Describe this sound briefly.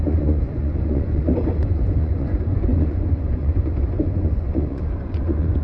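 115-series electric multiple unit running along the line, heard from inside the cab: a steady low rumble of wheels and running gear with scattered light clicks.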